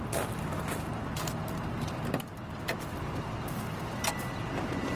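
Caterpillar C9 inline-six diesel engine idling steadily in a truck's open engine bay, with a few sharp clicks and knocks over it.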